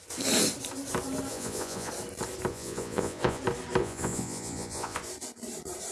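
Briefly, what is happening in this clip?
Whiteboard duster rubbing back and forth across a whiteboard, wiping off marker writing in continuous scratchy strokes.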